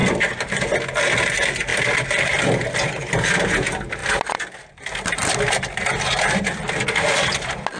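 Close scraping, rubbing and knocking as wiring harness cable is pushed along a truck's frame rail and hands and gear brush against the undercarriage, with a couple of sharp clicks.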